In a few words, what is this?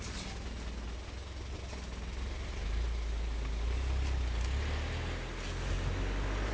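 vehicle engine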